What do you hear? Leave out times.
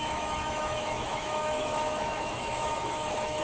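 A steady electrical hum with a few faint constant tones, unchanging throughout.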